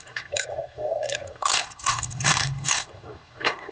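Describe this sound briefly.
Close-miked chewing of a man eating nasi padang by hand.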